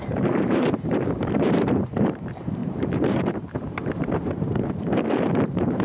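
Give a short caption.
Gusty wind buffeting the microphone in uneven surges, with scattered short knocks.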